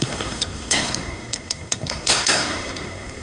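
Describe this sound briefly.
Metal feeding tongs clicking and clacking as they snap shut and knock against the wire fence while meat is handed to bobcats.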